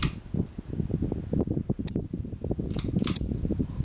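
Harbor Breeze ceiling fan running, the air from its blades buffeting the microphone in a rapid low flutter. Two pairs of sharp clicks, one at the start and one about three seconds in, from the light kit's pull-chain switch turning the light on and off.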